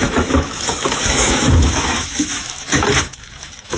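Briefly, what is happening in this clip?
Unpacking noise: plastic wrap crinkling and a cardboard box rustling as an espresso machine is handled and lifted out, with several dull thumps.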